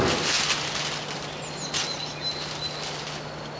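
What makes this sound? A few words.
water tap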